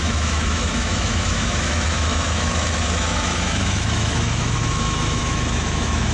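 Small engine of a single-axle two-wheel tractor running steadily as it drives past pulling a trailer, a continuous low rumble.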